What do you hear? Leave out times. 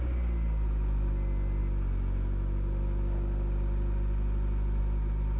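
2000 Honda Prelude's H22 four-cylinder VTEC engine running through a newly fitted RSR Exmag cat-back exhaust, heard at the tailpipe. It idles steadily.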